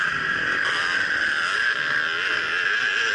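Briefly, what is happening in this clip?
Motocross dirt bike engine running under throttle on a dirt track, its pitch rising and falling as the rider works the throttle. Heard close up through an action camera, with a strong steady hiss over it.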